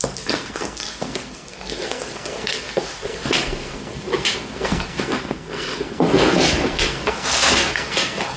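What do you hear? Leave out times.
Eating sounds from wheat fufu and ogbono soup being eaten: wet squishing and mouth smacks, with clinks of dishes.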